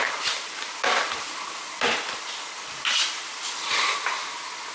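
Plastic clips of a Lenovo ThinkPad T495s screen bezel clicking into place as fingers press along its side: three sharp clicks about a second apart, with fainter clicks and rubbing of fingers on plastic in between.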